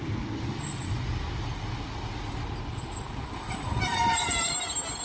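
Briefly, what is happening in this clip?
Northern Class 150 diesel multiple unit running in and slowing to a stop, with a steady low rumble from its underfloor diesel engines and wheels on the rails.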